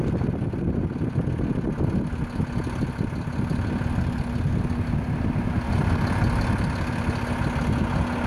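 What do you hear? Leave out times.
Road traffic at a signalled intersection: cars passing and idling.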